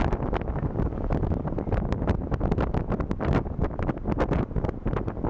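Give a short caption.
Wind buffeting the microphone over the road and engine noise of a car driving, a loud steady rumble with constant irregular gusts.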